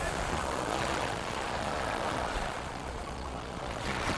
頭城鎮大里里, Yilan County - sound of the waves
Sound of the waves
Zoom H6 MS mic + Rode NT4